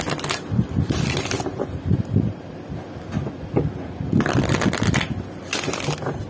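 An oracle card deck being riffle-shuffled by hand and bridged, the cards flicking against each other in four quick bursts of fast clicking.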